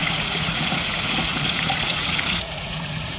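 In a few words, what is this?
ambient noise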